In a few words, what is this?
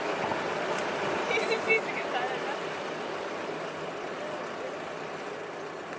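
car engine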